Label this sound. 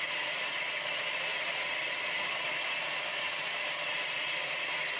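steam locomotive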